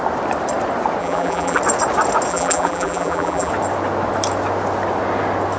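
A dog panting steadily, with a few faint sharp clicks and crackles between about one and a half and two and a half seconds in.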